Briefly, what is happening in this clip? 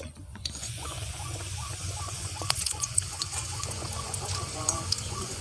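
A samosa deep-frying in hot oil in a kadai: a steady sizzle with many small crackles.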